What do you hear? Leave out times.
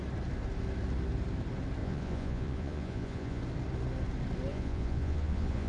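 Heavy rain pelting a car's roof and windshield, heard from inside the cabin over the steady low rumble of the car driving on a wet road.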